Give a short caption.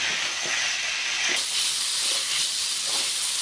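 Boiled raw plantain pieces sizzling in hot oil in an aluminium kadai while being stirred with a wooden spatula: a steady frying hiss with scattered clicks and scrapes of the spatula against the pan. The pieces are being fried dry so that no water is left.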